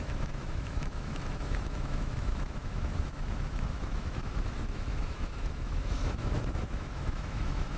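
Kawasaki Ninja 650's parallel-twin engine running steadily while the bike is under way, with wind noise on the microphone.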